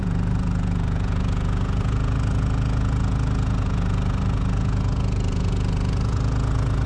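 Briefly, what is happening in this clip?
Small gasoline engine of a tracked motorized sled running steadily under load as it pulls through deep snow.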